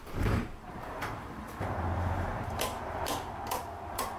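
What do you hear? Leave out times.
Circuit breakers in a breaker panel being snapped on one after another.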